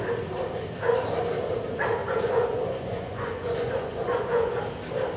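Dog giving short, low woofs over and over, a few a second, with a steady low rumble underneath.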